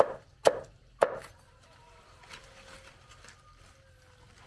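A large cleaver chopping through a bundle of thick green leafy stalks, three sharp strokes about half a second apart, then a pause before another stroke at the very end.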